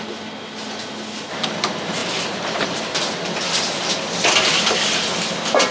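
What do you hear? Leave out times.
Kitchen work sounds: pans and utensils clattering, with several sharp knocks against metal or glass over a steady background noise.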